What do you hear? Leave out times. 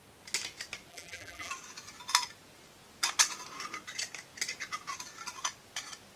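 Pliers and thin tin-can sheet metal clicking and clinking as a small nut and bolt are tightened on the pivot of a homemade folding knife. The clicks come irregularly.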